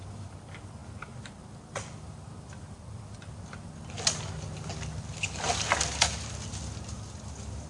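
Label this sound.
wood cracking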